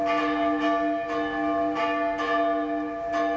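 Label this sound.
church bell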